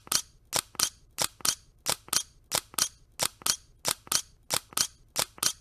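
Camera shutter clicks: a crisp double click, the two halves about a quarter-second apart, repeating steadily about every two-thirds of a second, ten times over, then stopping shortly before the end.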